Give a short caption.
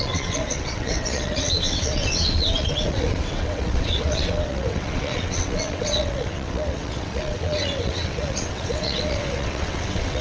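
Birds calling.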